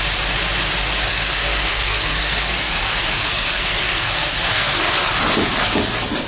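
Vegetables and curd sizzling steadily in a hot frying pan. About four and a half seconds in, a wooden spatula starts stirring, scraping through the vegetables in uneven strokes.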